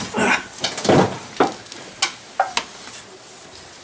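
Work noise in a truck's engine bay: a few irregular knocks and light clicks from a person shifting position and handling parts, the loudest about a second in, then a few sharper ticks before it goes quieter.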